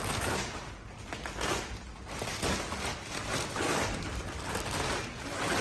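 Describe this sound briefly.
Thin plastic shipping cover crinkling and rustling in irregular bursts as it is pulled and bunched off a new motorcycle.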